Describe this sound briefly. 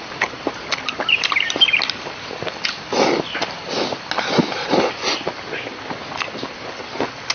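Close-miked wet chewing and lip-smacking of a person eating a mouthful of rice and eggplant, with small clicks of chopsticks against the bowl.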